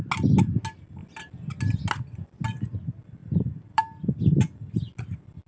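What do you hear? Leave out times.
Steel spoon stirring a thick, sticky glue-and-cream slime mixture in a stainless steel bowl. The spoon clinks against the bowl many times at an uneven pace, and the bowl rings briefly after each clink. Softer wet stirring sounds come in between.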